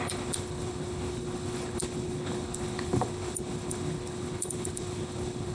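Scattered small, sharp metallic clicks from a steel pin punch and a pistol's sear housing block as a pin is pushed out by hand, about half a dozen ticks spread unevenly. A faint steady hum runs underneath.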